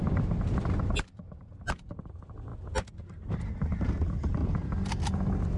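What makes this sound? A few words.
gunshots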